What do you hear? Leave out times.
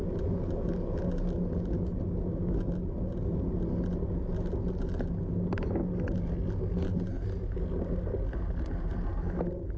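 Cyclocross bike ridden over rough off-road ground.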